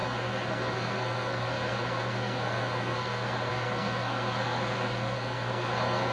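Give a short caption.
Steady drone of a vehicle's engine and road noise heard inside the cabin through an old camcorder's soundtrack, with a constant low hum and an even hiss.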